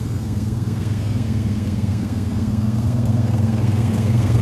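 Arctic Cat 1000 XT ATV's V-twin engine idling steadily close by, slowly getting a little louder.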